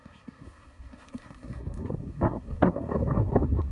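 A horse's hoofbeats: a run of quick strikes on the ground, faint at first and growing much louder from about one and a half seconds in.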